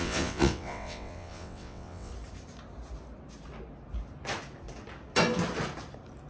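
Cardboard shipping box being handled as its flaps are opened and folded back: a sharp knock about half a second in, a couple of short rustles later, and a louder scrape of cardboard near the end.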